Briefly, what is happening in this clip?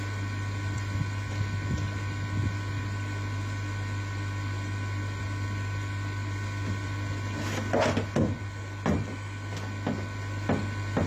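Steady electric hum with a few thin high whining tones from the running pond filter equipment.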